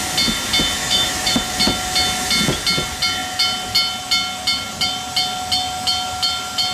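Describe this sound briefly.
Saxon IV K narrow-gauge steam locomotive running under steam.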